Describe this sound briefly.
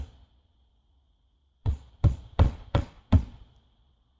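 Hammer driving nails into a cedar siding board: a light tap, two strikes.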